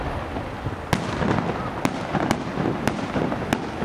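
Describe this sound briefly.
Aerial fireworks display.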